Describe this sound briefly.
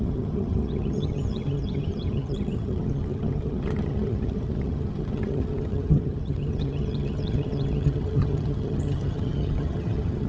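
Electric mobility scooter's drive motor humming steadily as it rolls along a paved street, with a few sharp knocks as it jolts over the pavement.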